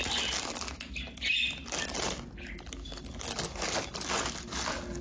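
Thin plastic zip-lock bag rustling and crinkling in the hands as it is opened and the small acrylic keychain pieces inside are pulled out, with irregular crackles and one louder rustle about a second in.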